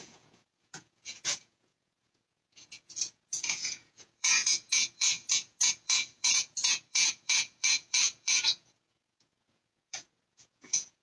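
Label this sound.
mixing bowl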